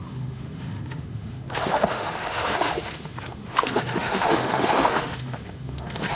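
A small plastic toy swished and rubbed by hand in a tub of water, splashing and sloshing in two long stretches, starting about one and a half seconds in. Before that it is quieter, with only a faint steady low hum.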